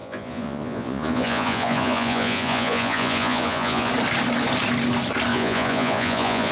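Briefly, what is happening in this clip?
Kuppet twin-tub portable washing machine's wash tub agitating towels in soapy water: motor hum under churning, sloshing water.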